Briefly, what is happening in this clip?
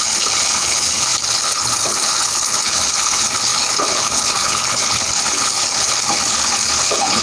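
Pua fritters of maida-and-buttermilk batter deep-frying in hot oil: a loud, steady sizzle that starts suddenly as the batter goes in and eases slightly over time, with a few faint clicks.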